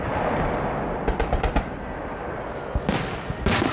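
Aerial firework shells bursting: a quick run of sharp bangs about one and a half seconds in, then another bang and a louder cluster of bangs near the end.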